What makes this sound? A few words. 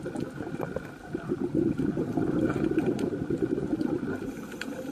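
diver's bubbles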